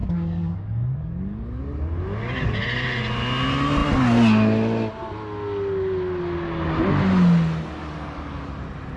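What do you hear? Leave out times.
Ferrari 458's 4.5-litre V8 accelerating hard through the gears, its pitch climbing with each gear and dropping at each upshift.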